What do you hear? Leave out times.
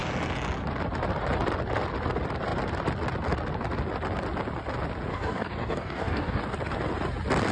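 1998 Honda Civic's D16Y7 four-cylinder.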